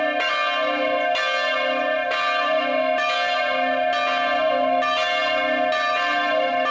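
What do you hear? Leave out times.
A chapel's church bells ringing together in plenum, all bells swinging at once.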